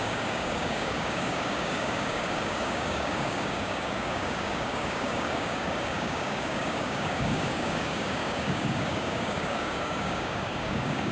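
Ocean surf washing steadily, a continuous rushing hiss with a few deeper surges in the second half.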